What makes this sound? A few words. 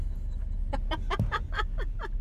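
car horn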